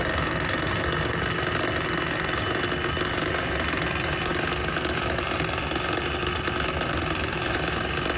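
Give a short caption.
Small battery-driven motor of a Form "S" kinetic sculpture running steadily, a continuous mechanical hum as it turns the curved metal rods.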